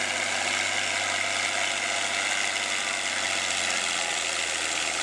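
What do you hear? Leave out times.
John Deere four-wheel-drive farm tractor's diesel engine running steadily at low speed.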